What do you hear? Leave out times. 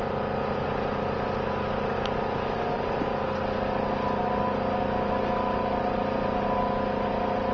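Engine running steadily at constant speed, a continuous even hum.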